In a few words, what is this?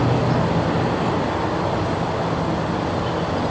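locomotive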